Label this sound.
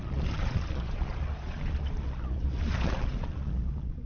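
wind and waves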